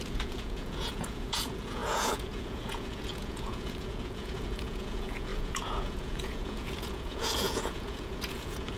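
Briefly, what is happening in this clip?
Steady low rumble of a vehicle on the move.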